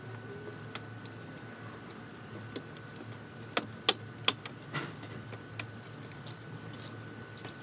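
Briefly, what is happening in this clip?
Plastic retaining clips and the inner window frame of an RV door clicking and snapping at irregular intervals as the frame is pried loose from the outer frame. The clicks come thickest just before the frame comes free, over a steady hum.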